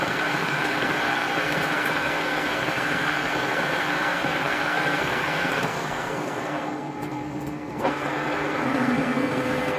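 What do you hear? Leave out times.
Metal lathe running with a steady whine of several tones while a twist drill in the tailstock bores into the spinning workpiece.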